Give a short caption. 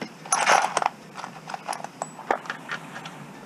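Loose steel screwdriver bits and sockets clinking and rattling against each other in a plastic tray as they are picked through, in irregular bursts with pauses between.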